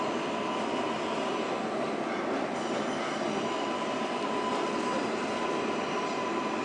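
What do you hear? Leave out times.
R188 subway car running at speed through a tunnel, heard from inside the car: a steady rumble and rush of wheels on rail, with a whine that comes and goes and a few sharp clacks.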